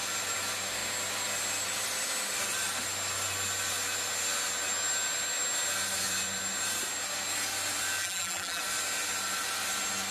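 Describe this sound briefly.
Handheld circular saw running steadily as it cuts through wooden roof slats, a steady high whine over the noise of the blade in the wood.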